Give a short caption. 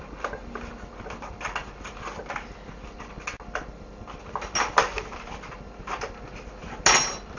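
Foil lid being pressed and crimped down around the rim of a disposable aluminium foil tray: scattered crinkles and clicks of thin foil.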